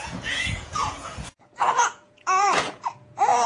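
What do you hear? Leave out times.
Babies laughing.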